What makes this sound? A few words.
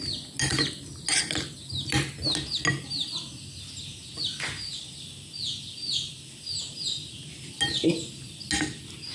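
spoon and bowl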